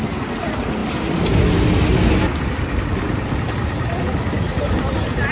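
Busy city street: steady traffic noise with a vehicle passing and swelling briefly about one and a half seconds in, and passersby voices now and then.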